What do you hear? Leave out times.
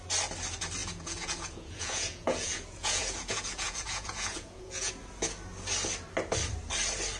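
A spoon stirring and scraping dry flour and spice powders around a bowl.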